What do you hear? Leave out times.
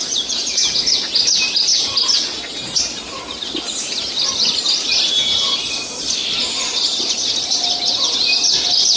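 Birds chirping and twittering throughout.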